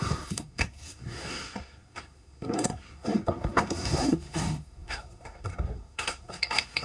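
A mechanical wristwatch being clamped into a timegrapher's microphone stand, making clicks, knocks and rustles of handling. About 6.4 seconds in, the watch's ticking starts through the timegrapher's microphone: a fast, even ticking of about six ticks a second as the balance beats.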